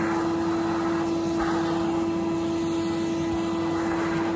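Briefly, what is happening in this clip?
Henry canister vacuum cleaner running with a steady motor hum, its floor tool pushed back and forth over a thick-pile rug, each stroke adding a short rushing sweep.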